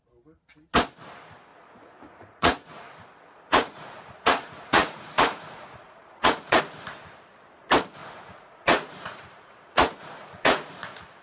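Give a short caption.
Semi-automatic AR-style rifle fire: about twenty sharp shots at uneven spacing, some in quick pairs and triplets, each trailing off in an echo.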